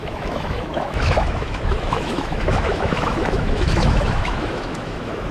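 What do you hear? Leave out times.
Water splashing and sloshing as a small hooked striped bass thrashes at the surface in shallow water, with wind rumbling on the microphone.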